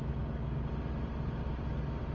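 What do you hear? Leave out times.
Tour boat's engine running steadily under way, a low even drone heard on board.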